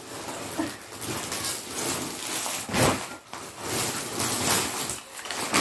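Rustling and crinkling of a courier packet as it is picked up and handled, in uneven swells with a couple of louder rustles.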